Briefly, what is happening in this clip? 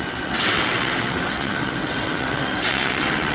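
A steel-bar induction hardening and tempering line running: a steady, high-pitched whine of several held tones from the induction heating equipment over the hum and rumble of the roller-drive motors.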